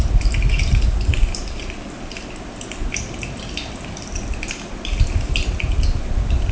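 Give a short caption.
Medu vadai deep-frying in hot oil in a kadai, the oil sizzling with rapid, irregular little crackles and pops as the fritters are turned with a slotted spoon. A low rumble comes and goes underneath.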